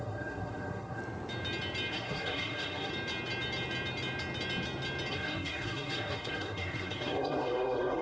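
Air horn of an approaching Amtrak B32-8WH diesel locomotive, sounding one chord of several notes for about two seconds near the end. A steady high ringing starts about one and a half seconds in and keeps going underneath the horn.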